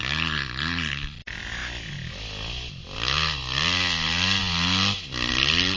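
Motocross bike engines revving as the bikes ride past, the pitch rising and falling over and over with throttle and gear changes, with a sudden cut about one and a half seconds in.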